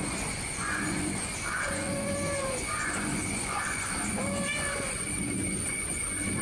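A kitten meowing twice, two drawn-out cries, about one and a half seconds in and again about four and a half seconds in, as it struggles to climb down a tree.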